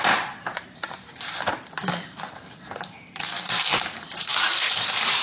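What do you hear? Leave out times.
Clean-up of a spill: scattered clicks and knocks.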